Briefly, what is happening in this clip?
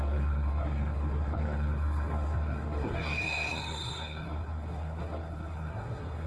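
KiHa 110 diesel railcar running, a steady low engine drone under rail and wheel noise.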